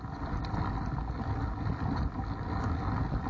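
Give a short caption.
Mountain bike ridden over a rough dirt singletrack: constant rattling and knocking of the bike as it rolls over roots and rocks, with tyre noise on the dirt.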